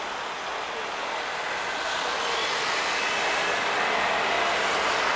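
Road traffic on a busy city street, with a vehicle growing steadily louder as it approaches.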